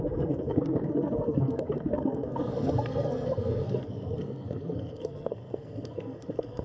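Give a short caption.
Underwater sound of dense gurgling and bubbling water with a few sharp clicks.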